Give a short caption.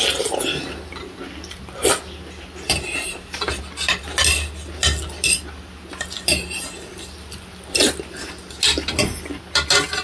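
Metal spoons and forks clinking and scraping against ceramic soup bowls while eating, in irregular, scattered taps.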